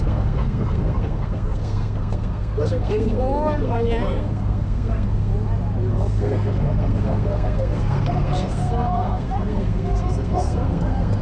prise de son au zoom H2 dimanche 24 janvier 2010 au matin vieux port de marseille